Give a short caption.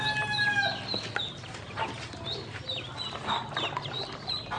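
Yellow ducklings peeping: many short, high calls over light splashing and paddling in a tub of water.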